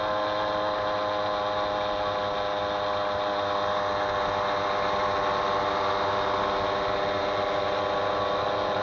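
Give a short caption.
Small two-stroke Mobylette moped engine running steadily.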